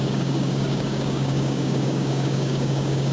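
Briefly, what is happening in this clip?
Steady drone of a light aircraft in flight: a constant engine and propeller hum over a rushing of air, unchanging throughout.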